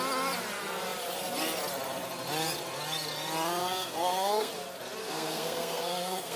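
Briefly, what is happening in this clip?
Several radio-controlled cars racing round a dirt track, their small buzzing engines revving up and down over and over as they accelerate and brake, several overlapping at once.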